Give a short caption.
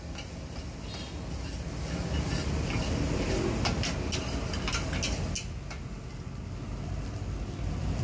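Stir-frying fried rice in a wok: a metal ladle and spatula clank and scrape against the wok in quick, irregular strokes over a sizzling hiss.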